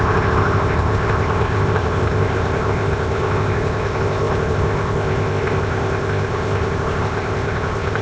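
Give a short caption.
Forklift engine idling steadily.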